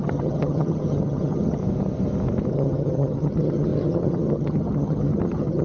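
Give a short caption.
Kawasaki ZX-4RR's 399 cc inline-four engine running under way, its pitch climbing and dropping back several times as the throttle is worked, over steady wind and road noise.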